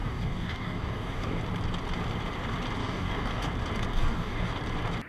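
Rain falling on a car, heard from inside the cabin on a dash cam, as a steady hiss with scattered small ticks over a low hum, and one louder bump near the end. It cuts off suddenly to a much quieter outdoor sound.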